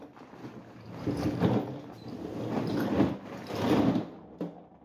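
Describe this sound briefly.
Lead fishing sinkers clattering out of a plastic shopping bag onto a plastic folding table in repeated bursts as the bag is shaken, with the bag rustling.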